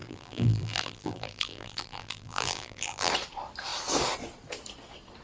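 Noodles being slurped from a bowl and chewed, in several separate noisy slurps, with a short low hum about half a second in.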